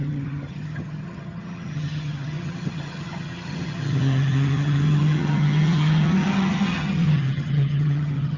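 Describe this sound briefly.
Car engine on an autoslalom run.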